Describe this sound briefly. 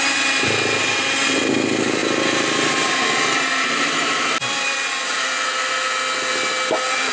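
Handheld electric kitchen mixer running steadily, its beaters working flour into a thick egg-and-sugar batter, with a few brief knocks along the way.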